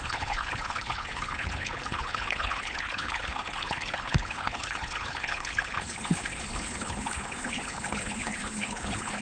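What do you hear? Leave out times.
A small mountain stream trickling and burbling over rocks, steady throughout.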